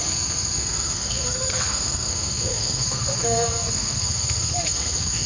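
Steady high-pitched insect chorus in the forest, with a few short faint pitched calls scattered over it.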